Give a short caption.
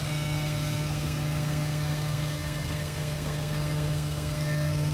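CNC glass working center's spindle running with a steady hum and whine as its tool works a glass panel under a spray of coolant water.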